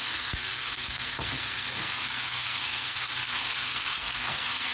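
Bean sprouts sizzling as they fry in a frying pan while being stirred, a steady high hiss with a few light knocks against the pan.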